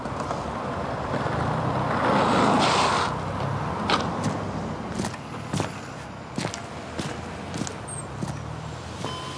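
A car passes, its road noise swelling to a peak about two and a half seconds in and then fading. Then sneaker footsteps on a concrete sidewalk, a string of sharp, uneven steps.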